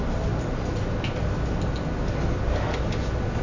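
A few faint, irregularly spaced clicks at a computer, over a steady low background hum.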